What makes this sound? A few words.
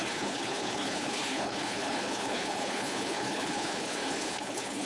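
exhaust fan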